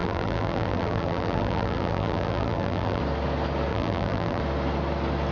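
John Deere X495 garden tractor's three-cylinder diesel engine running steadily under load as the tractor pushes snow with its front blade.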